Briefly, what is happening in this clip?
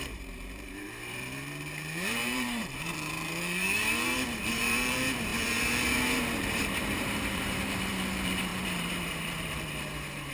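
Yamaha Banshee's two-stroke twin engine accelerating hard through the gears, its pitch climbing and dropping at each shift, with wind rushing past.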